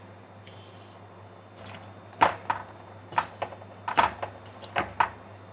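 A hand mixing dry wheat flour and cornflour with chopped onion in a steel bowl: quiet at first, then, from about two seconds in, about seven short scattered taps and rustles of fingers and flour against the metal. A faint steady hum runs underneath.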